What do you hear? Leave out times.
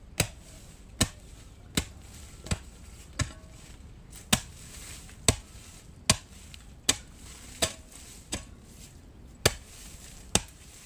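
A hoe chopping into the soil of a field to dig planting holes for corn.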